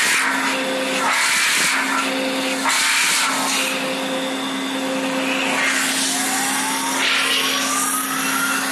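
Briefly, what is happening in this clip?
CNC metal spinning machine running: a steady hum with hissing, scraping passes as the forming roller presses the spinning sheet-metal blank over the mandrel.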